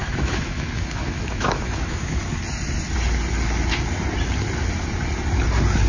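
Steady hiss of a gas burner flame and charred tomatoes sizzling on a wire grill grate, with a few sharp clicks of metal tongs against the grate.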